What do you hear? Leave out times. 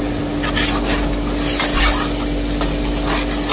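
A metal spatula stirs and scrapes ginger-garlic paste frying in oil against the bottom and sides of a metal pot, in short irregular scraping strokes.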